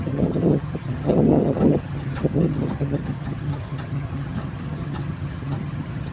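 Light metallic clicks from a motorcycle scissor jack being worked with its long handle, over a low engine rumble. The rumble swells three times in the first couple of seconds, then settles to a steady drone.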